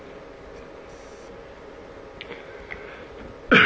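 Steady background hiss with a few faint clicks and a brief faint high tone, then near the end a man clears his throat once, loudly and briefly.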